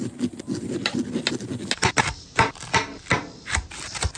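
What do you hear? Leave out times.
A chef's knife shearing kernels off a grilled corn cob, a scraping, rubbing sound.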